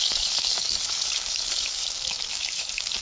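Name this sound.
frying fish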